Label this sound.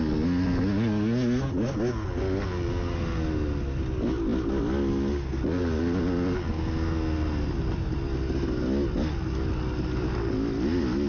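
dirt bike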